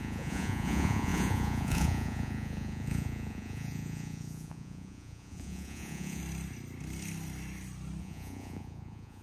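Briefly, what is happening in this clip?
Predator 224 single-cylinder four-stroke engine on a scratch-built off-road scooter, revving up and down as the scooter is ridden.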